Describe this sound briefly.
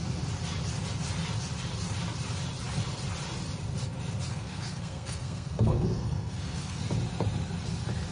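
Prawns sizzling in a hot wok as they are stir-fried, with a wooden spatula now and then knocking and scraping against the wok.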